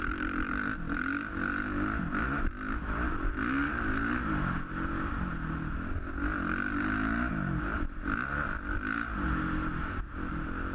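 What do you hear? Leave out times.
450cc four-stroke motocross bike engine revving up and down repeatedly as the bike is ridden round a track, heard from an on-board action camera with steady wind rush and scattered knocks and rattles over the bumps.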